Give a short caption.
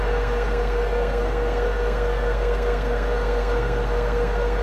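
Steady machine hum with a constant mid-pitched tone over a low drone.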